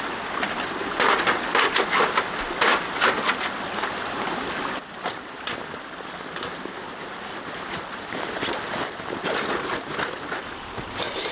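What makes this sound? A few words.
metal stove parts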